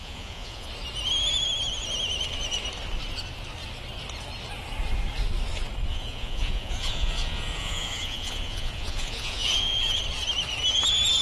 Laysan albatross soundscape ... Sand Island ... Midway Atoll ... laysan albatross calls and bill clapperings ... bonin petrel and white tern calls ... open lavalier mics ... warm with slight breeze ...